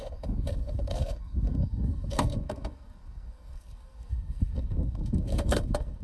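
A bunch of car keys jangling while a car's fuel filler cap is unscrewed and handled, with a few sharp clicks and clinks, over a constant low rumble.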